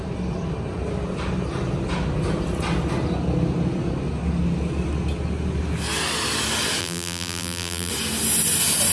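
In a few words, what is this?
gas torch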